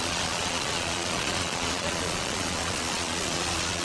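Steady rushing of water, an even hiss with a low hum underneath and no change in level.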